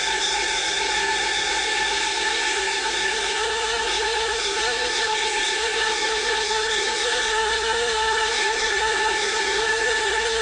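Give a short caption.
Muller motor replication, a magnet rotor spun past transistor-pulsed coils, running steadily at about 3,200 RPM: a steady whine with several pitches stacked together.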